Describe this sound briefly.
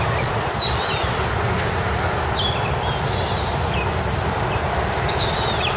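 Small birds chirping, with many short call notes scattered throughout, over a steady outdoor background hiss.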